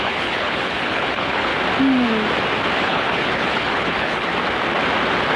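Steady hiss of a heavy rain downpour, with a brief low sound falling in pitch about one and a half seconds in.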